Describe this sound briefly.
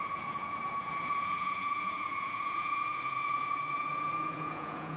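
Full-size pickup doing a burnout.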